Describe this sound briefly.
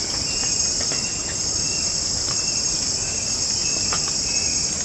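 Steady, high-pitched trilling of insects in a rainforest, pulsing slightly. A few faint thin notes and ticks sound underneath.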